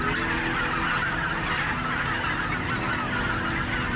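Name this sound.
geese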